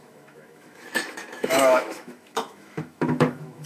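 Several sharp clinks and knocks of bottles being handled and set down on a table. A man makes a short wordless vocal sound about two seconds in, louder than the clinks.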